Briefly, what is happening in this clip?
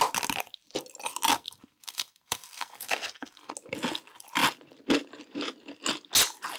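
Close-miked eating.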